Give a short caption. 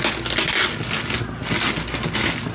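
Plastic bag crinkling and brittle dried rice vermicelli (bihon) crackling and snapping as the bag is squeezed and the noodles are pulled out by hand, in many irregular sharp crunches.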